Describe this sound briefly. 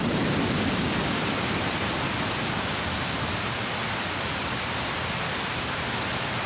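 Steady rain with thunder.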